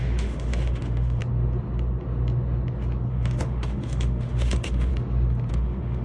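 Golden Universal Tarot cards being handled and turned over one at a time: soft sliding and rustling with scattered light clicks of the card stock, over a steady low hum.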